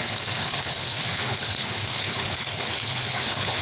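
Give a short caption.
Chopped onions frying in hot oil in a black kadhai, a steady sizzle, with occasional sharp clicks and scrapes of a metal spatula stirring them against the pan.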